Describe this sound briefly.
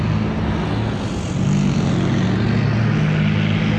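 Heavy diesel truck engine running under load, its pitch stepping up and down as it pulls and changes speed.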